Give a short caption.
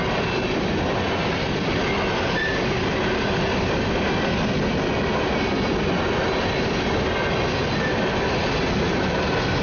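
Empty steel coal hopper cars rolling past close by: the steady rumble of wheels on rail.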